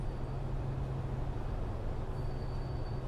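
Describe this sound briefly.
Scania R410 truck's 13-litre inline-six diesel running steadily on the move, a constant low drone mixed with road and tyre noise.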